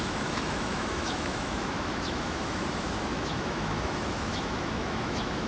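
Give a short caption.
Railway station platform ambience.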